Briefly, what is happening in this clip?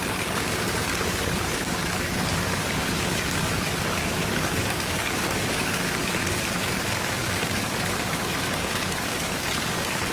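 Small stream of water spilling over rocks into a shallow pool, a steady, even babbling rush.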